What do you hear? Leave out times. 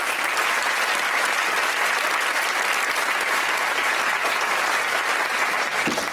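Studio audience applauding steadily.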